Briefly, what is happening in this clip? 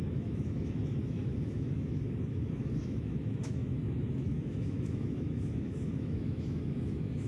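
Steady cabin noise of an easyJet Airbus jet airliner on approach, heard from a window seat: a dense, even low rumble of engines and airflow that holds level throughout.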